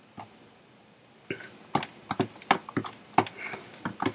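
Computer keys being pressed, an irregular run of about a dozen quick clicks that starts about one and a half seconds in.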